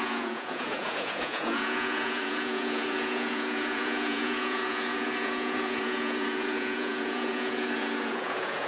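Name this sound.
steam locomotive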